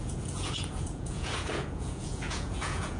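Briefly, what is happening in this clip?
A few faint light ticks of a plastic phone charger being handled, over a steady low hum.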